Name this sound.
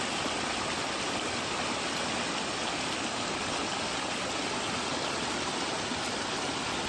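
stream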